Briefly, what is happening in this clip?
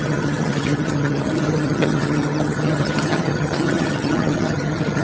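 Small engine running steadily, its hum wavering slightly in pitch.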